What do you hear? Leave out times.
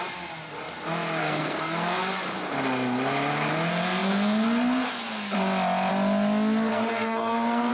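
Peugeot hatchback slalom race car's engine revving hard, its pitch climbing steeply and dropping again several times through gear changes and lifts between the cone chicanes.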